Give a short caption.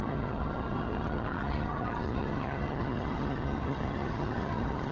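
Disney Resort Line monorail car in motion, heard from inside: a steady running rumble and hum from the train.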